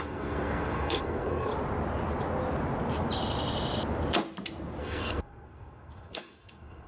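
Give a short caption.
A hammer tapping small nails into a thin plywood drawer box: a quick run of about seven sharp taps, the last the loudest. A few scattered knocks of wood handling come before it, and a steady low background noise continues after.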